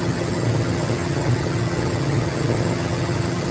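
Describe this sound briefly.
Steady low mechanical hum with a constant hiss, like a motor running without change.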